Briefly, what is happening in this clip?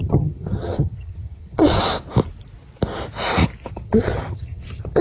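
A baby nursing at the breast.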